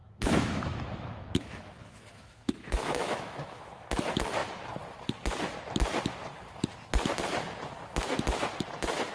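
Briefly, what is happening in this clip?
Fireworks display.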